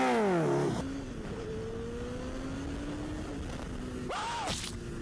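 Sport bike engine, likely a Honda CBR1000RR inline-four, revving hard as the bike passes close by, its note dropping sharply in pitch. Then the engine pulls steadily under acceleration, its pitch climbing slowly, with a brief blip of revs near the end.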